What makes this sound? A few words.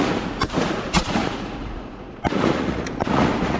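shotgun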